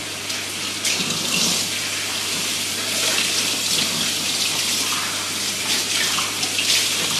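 Kitchen tap running steadily into a stainless steel sink while glasses are rinsed under the stream.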